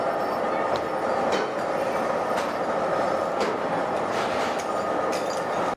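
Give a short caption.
Steady machinery noise from a bottle conveyor line, with scattered light clicks and clinks of plastic bottles knocking together.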